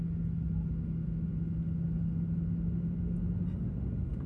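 Boeing 737-800 taxiing on CFM56-7B jet engines at idle, heard inside the cabin: a steady low rumble with a humming tone that fades about three and a half seconds in.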